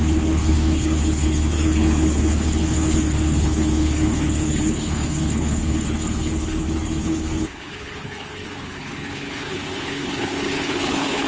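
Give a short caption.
Diesel engines of light cargo trucks pulling uphill, in cut-together passes. First a steady low drone from a truck labouring just ahead.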